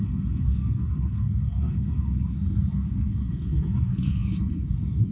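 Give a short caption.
Steady low rumble of a moving passenger train, heard from inside the coach.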